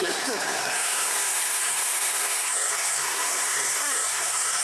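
RC micro pulling tractor's motor running at full power while it drags the brake sled. It starts rough and noisy, climbs in pitch from about one and a half seconds in, then holds one steady, high whine.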